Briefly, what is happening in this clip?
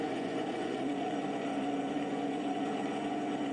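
Simulated engine sound from an ESS-One sound module in an RC monster truck, playing its stock out-of-the-box sound file.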